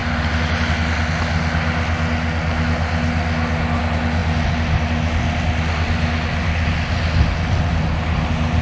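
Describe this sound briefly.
Farm machinery engine running steadily at constant speed: the tractor and tomato harvester at work. It is a continuous low hum with a mechanical rush over it.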